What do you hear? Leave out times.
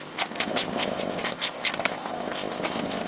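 Four-month-old kittens purring while suckling on fur.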